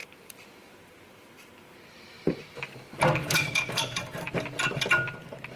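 Metal parts clinking and clattering on a wooden workbench as a Volvo 240 front brake caliper and its bolts are handled: one knock about two and a half seconds in, then a quick run of metallic clicks and short rings.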